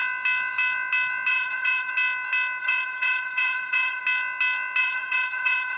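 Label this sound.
crossing bell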